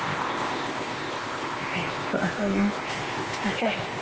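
Steady rushing of flowing water, an even wash of noise running under the whole stretch.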